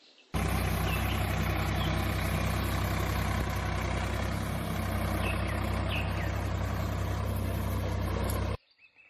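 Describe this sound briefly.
Small birds chirping.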